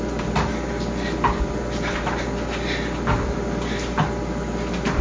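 Bare feet landing on a yoga mat during side-to-side skater jumps: soft thumps about once a second, over a steady low hum.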